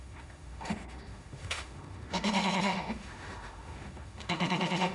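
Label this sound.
sheep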